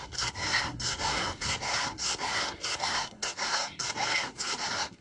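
Round chainsaw file rasping across the cutting teeth of a saw chain in steady back-and-forth strokes, about two a second: the chain being sharpened by hand.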